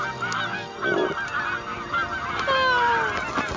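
A flock of geese honking, many short overlapping honks at once, with a couple of longer falling calls about two and a half seconds in.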